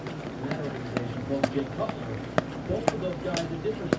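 Baseball cards being flipped through one at a time in the hands: a run of short, sharp clicks and snaps as stiff glossy card edges slide and flick past each other.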